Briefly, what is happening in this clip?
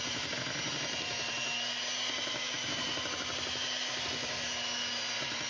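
Electric hand mixer running steadily at a constant speed, a continuous motor whine as its beaters whip pound cake batter in a stainless steel bowl.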